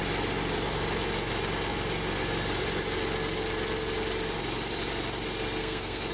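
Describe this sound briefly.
Homemade band sawmill running steadily while its blade cuts lengthwise through a squared spruce log.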